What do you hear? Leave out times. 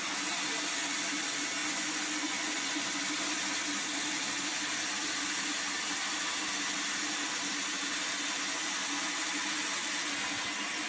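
Band sawmill blade running and cutting through a black acacia log: a steady mechanical whine with a high hissing of the cut.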